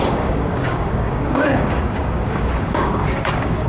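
Tennis ball struck by rackets on a clay court: a serve followed by a short rally of sharp hits spaced about a second or more apart, the loudest about three seconds in. A short grunt goes with one hit.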